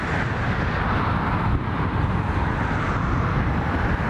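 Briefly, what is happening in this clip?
Steady road traffic passing close by: cars, vans and articulated lorries, a continuous wash of tyre and engine noise.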